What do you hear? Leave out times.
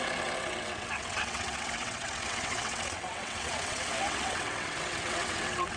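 Engines of full-size demolition derby pickup trucks running and revving, rising and falling in pitch as the tangled trucks strain against each other.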